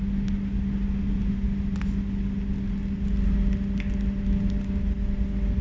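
Steady mechanical hum with a low rumble underneath, broken by a few faint ticks.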